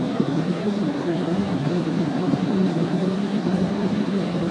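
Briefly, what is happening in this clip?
Steady machinery hum and rush aboard a ship, unchanging throughout.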